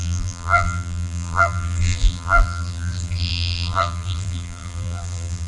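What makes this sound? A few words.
birds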